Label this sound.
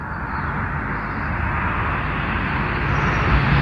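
vehicle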